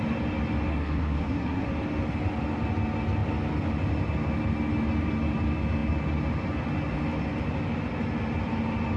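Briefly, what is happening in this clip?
Inside the cab of a John Deere 8RX 410 four-track tractor cruising on tarmac at about 43 km/h: a steady engine hum over the low rumble of its rubber tracks on the road.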